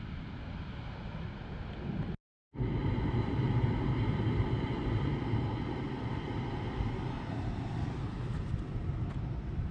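A steady engine drone mixed with wind noise, with a faint tonal hum running through it. The sound cuts to dead silence for a split second about two and a half seconds in, then carries on.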